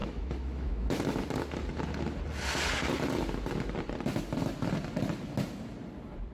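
A large fireworks display going off: a rapid run of bangs and pops, with a burst of dense crackling from about two and a half seconds in.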